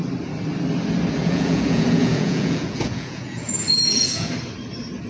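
A large vehicle's engine rumbling past, swelling to its loudest about two seconds in and then fading, with a brief high brake squeal about four seconds in.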